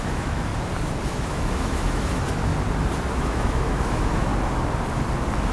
La Rochefoucauld, Paris, France - Street cleaning
People are cleaning street, early on the morning. Water is flowing everywhere from drains.